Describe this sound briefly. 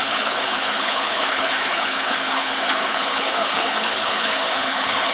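Motorized "Splashers!" toy fishing game running: its small motor and plastic gears turning the pond with a steady mechanical whir, and a few small clicks.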